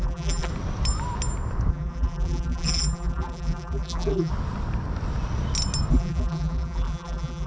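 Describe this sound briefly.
Steady low wind rumble on the microphone while a spinning reel is cranked, retrieving a lure.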